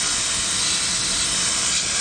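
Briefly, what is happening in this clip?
Surface grinder running under flood coolant, a steady hiss of coolant spray and the wheel as it makes light spark-out passes along the inside corner of a hardened steel square.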